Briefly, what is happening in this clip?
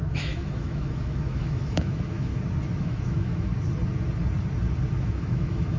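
Steady low rumble of a Boeing 787-9 airliner heard from inside the passenger cabin as it moves on the ground for takeoff.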